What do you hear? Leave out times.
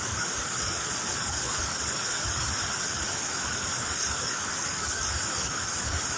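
Steady high-pitched insect chorus with a continuous buzzing drone, and faint low bumps underneath.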